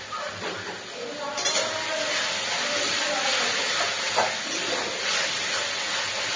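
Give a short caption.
Spiced onion-tomato masala sizzling in hot oil in a metal karai, with sugar just added, while a spatula stirs and scrapes it against the pan a few times.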